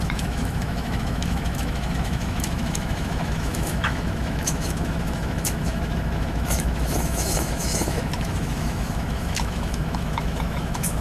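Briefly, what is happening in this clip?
Eating sounds.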